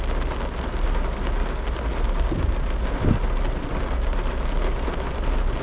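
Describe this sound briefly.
Rain and road noise from a car driving through rain: a steady even hiss of rain and wet tyres over a constant low rumble, with scattered dull taps of drops at irregular intervals.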